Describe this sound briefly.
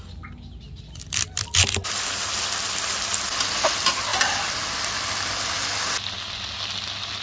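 Chicken pieces and green vegetable stems sizzling loudly in a hot wok as they are stir-fried with a metal spatula.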